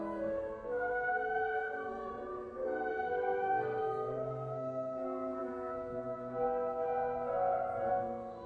A student practices a vocal piece inside the Muhlenberg College Egner Memorial Chapel.
PA, USA